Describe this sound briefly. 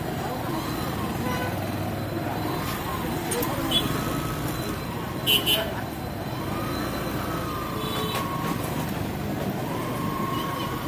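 Road traffic.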